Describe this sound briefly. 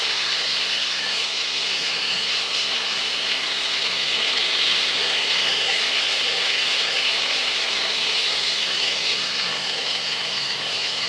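Honda Civic engine idling cold, running steadily with a slight swell in level a couple of times.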